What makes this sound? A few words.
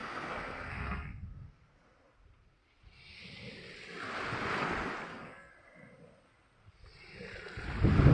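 ocean waves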